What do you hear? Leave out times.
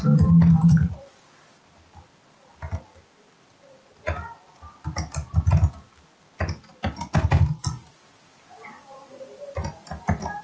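Computer keyboard typing in short, irregular bursts of keystrokes with pauses between them.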